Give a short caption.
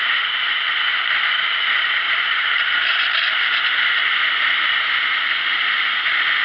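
Steady rushing wind noise on the microphone of a camera mounted on a moving motorcycle, with the engine hardly standing out.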